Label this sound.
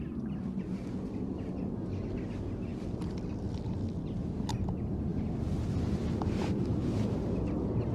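aircraft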